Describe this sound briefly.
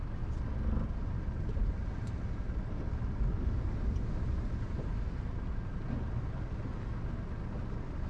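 Steady wind rumble on the microphone aboard a small boat.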